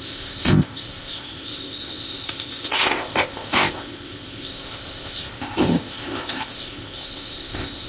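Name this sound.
bottle opener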